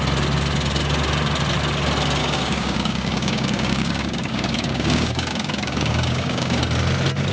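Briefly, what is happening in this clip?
Engines of armoured vehicles, among them BMP-2 infantry fighting vehicles, running steadily as they drive.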